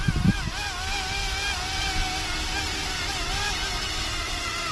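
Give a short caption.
YUXIANG F09-S electric RC scale helicopter whining in flight, its pitch wavering up and down as the motor speed changes.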